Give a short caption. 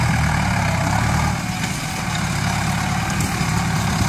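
Ford New Holland farm tractor's diesel engine running steadily under load as it pulls a row implement through the soil, with a faint whine that wavers slightly in pitch.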